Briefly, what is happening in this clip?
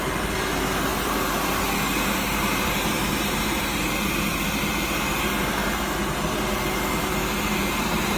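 Xiaomi Mi robot vacuum running.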